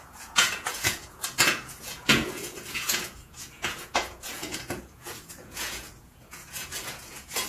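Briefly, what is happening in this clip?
Bicycle tyre bead being worked onto the wheel rim by hand in work gloves: irregular rubbing and scuffing of rubber against the rim.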